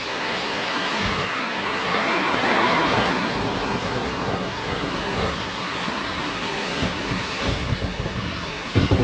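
Gusty wind rushing through tree leaves and buffeting the microphone, with heavier low rumbling gusts near the end.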